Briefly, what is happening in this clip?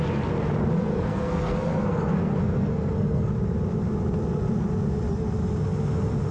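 Long-range FPV quadcopter's brushless motors whining at a steady cruising pitch that dips slightly now and then. Heavy wind rumble on the onboard camera's microphone runs underneath.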